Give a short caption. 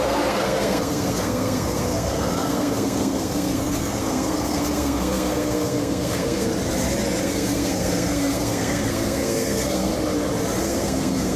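A pack of World of Outlaws sprint cars' 410 cubic-inch V8 engines running at racing speed around a dirt oval. Several engine notes overlap and waver in pitch as the cars pass.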